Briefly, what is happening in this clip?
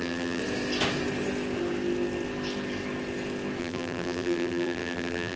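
Aquarium air pump humming steadily, driving air stones that bubble in a pond tub, with a few faint clicks.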